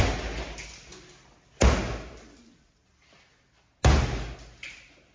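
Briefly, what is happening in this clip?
Sledgehammer blows against a front door.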